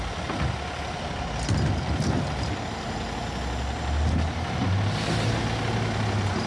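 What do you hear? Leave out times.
Automated side-loading garbage truck at work: its diesel engine runs and revs as the hydraulic arm lifts and tips wheeled carts.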